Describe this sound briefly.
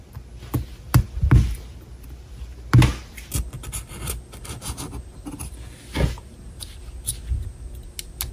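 Workpro utility knife cutting through material in short scraping bursts, between sharp knocks and clicks as the knife and material are handled.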